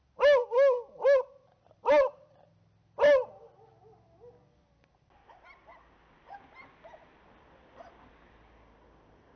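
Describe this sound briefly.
Dogs barking from behind gates and a yard kennel at a person approaching.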